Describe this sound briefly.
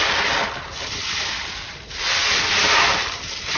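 Soapy sponges squeezed in foamy cleaning paste: two long wet, hissing squishes.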